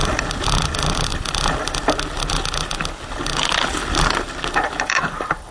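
Bicycle pushing through tall dry grass: stalks brushing and scraping against the frame and wheels in a dense rustle, with two louder scrapes about three and a half and four and a half seconds in, then quieter near the end.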